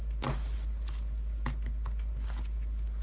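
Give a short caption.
Fingers poking, pressing and spreading a white-glue-based butter slime, making scattered sharp clicks and pops in small clusters, over a steady low hum.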